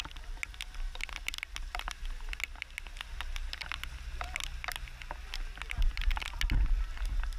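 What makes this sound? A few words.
rain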